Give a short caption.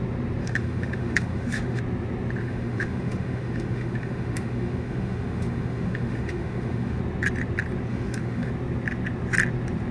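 Small sharp clicks and taps from a die-cast metal toy tow truck being turned over in the fingers, a few scattered and some in quick clusters, over a steady low hum.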